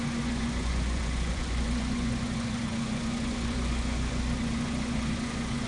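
2012 Hyundai Genesis Coupe 2.0T's turbocharged 2.0-litre inline-four idling steadily and quietly just after it first fires up, a steady low hum, while its cooling system is being filled and bled.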